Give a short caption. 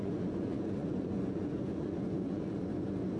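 Boeing 767-300 jet engines, heard from the cabin over the wing, spooling up to takeoff power.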